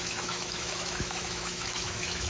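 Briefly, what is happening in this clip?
Steady rain, with water pouring and trickling and many small drop ticks; a faint steady low hum runs underneath.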